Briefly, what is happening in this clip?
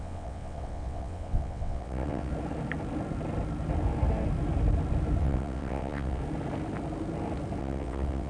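Low, unsteady rumble of outdoor air buffeting a handheld camcorder's microphone, with a few short knocks from the camera being handled.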